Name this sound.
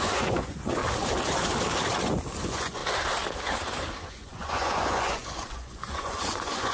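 skiing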